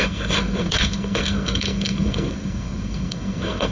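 Small scissors snipping through frisket paper: a few faint snips in the first two seconds, then a quieter stretch with one more click near the end.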